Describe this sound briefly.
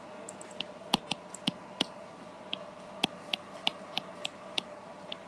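A stylus tip tapping and clicking on a tablet's glass screen during handwriting: about fifteen short, sharp clicks at an irregular pace, over a faint steady hum.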